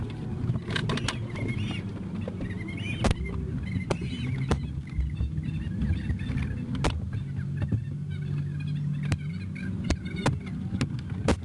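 Steady low mechanical hum, like vehicles and machinery running at a car wash, with many sharp clicks and knocks scattered through it.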